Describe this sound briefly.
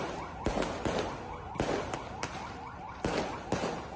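Fireworks and firecrackers going off in rapid, irregular bangs and crackles, one after another.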